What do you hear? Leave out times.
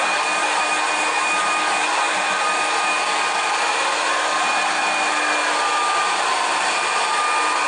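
Revlon handheld hair dryer blowing on wet watercolour paint to dry it: a steady rush of air with a steady motor whine.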